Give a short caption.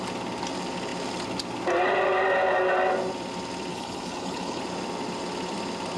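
Steady mechanical whirring with a faint hum.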